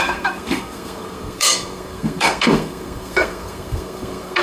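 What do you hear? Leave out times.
Metal serving utensils clinking and scraping against cooking pots and a ceramic serving bowl as food is dished out.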